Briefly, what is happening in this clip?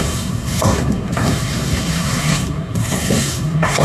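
Wooden spatula stirring and scraping sugar through melted ghee in a stainless-steel pot, to melt the sugar. A few sharper knocks come from the spatula against the pot.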